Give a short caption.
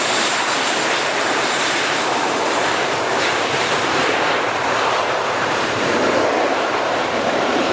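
Airbus A320's IAE V2500 turbofan engines spooling up to takeoff thrust.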